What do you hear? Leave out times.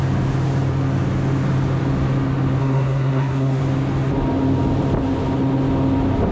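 Honda 150 outboard engine running steadily at cruising speed as the boat is under way, with spray and water noise off the hull.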